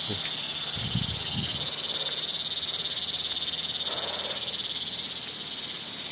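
Insects trilling in a steady, high-pitched chorus with a fast, even pulse. A few soft low thumps sound about half a second in.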